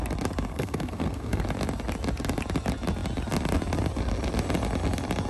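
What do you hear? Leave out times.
Aerial firework shells bursting in a rapid, unbroken barrage: dense overlapping bangs and crackling over a continuous low rumble.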